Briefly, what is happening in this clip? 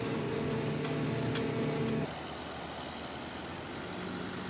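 Forage harvester engine running at steady high revs while chopped grass blows from its spout.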